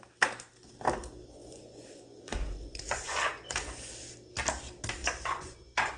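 Tarot cards being handled on a table: scattered light taps and clicks, with a soft rustle of cards about halfway through.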